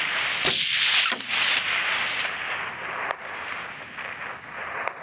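A 5.56 rifle firing 77 grain AAC open tip match ammunition at long range: one loud shot about half a second in, followed by a long echo that rolls back off the hills and fades over several seconds. Fainter sharp cracks come through the echo.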